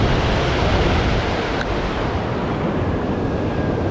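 Surf washing in over a rocky shore in a steady wash of foam, with wind rumbling on the microphone.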